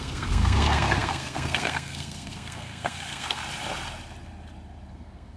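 A Ford Expedition's twin-turbo V6 revs up about half a second in, its tyres churning through wet mud and puddles. It then settles to a quieter, steady low engine hum as the SUV crawls.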